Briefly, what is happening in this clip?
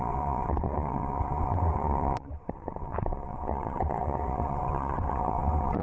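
Underwater sound in a swimming pool.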